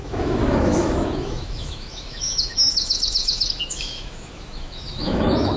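Birds chirping over a low rushing ambient wash, with one quick run of repeated high chirps about two and a half seconds in. The wash swells near the start and again near the end.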